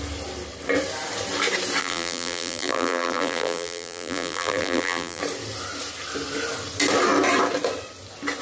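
A steel spoon stirring and scraping frying masala in an aluminium pressure cooker, in irregular bursts of strokes, with the masala sizzling underneath.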